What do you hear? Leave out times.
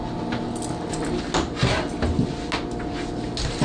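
A bunch of car keys jangling.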